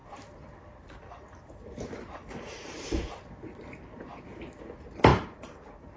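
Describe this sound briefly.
Eating sounds: close-up chewing and wet mouth clicks and smacks.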